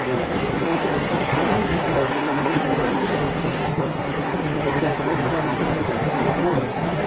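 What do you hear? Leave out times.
Steady running noise of a heritage passenger train heard from an open carriage window, its wheels rolling on the rails.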